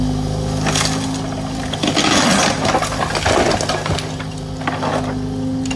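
Excavator diesel engine running steadily while its Rototilt head pushes over a stone cottage wall; about two seconds in, stone and rubble fall with a crunching clatter lasting nearly two seconds, with single sharp knocks before and near the end.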